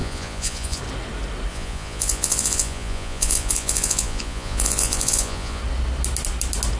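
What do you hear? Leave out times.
Rotating bezel of a Pagani Design automatic dive watch being turned by hand: a few scattered clicks.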